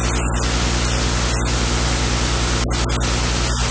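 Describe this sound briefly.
Steady loud hiss with a low mains hum underneath, electrical noise on the recording.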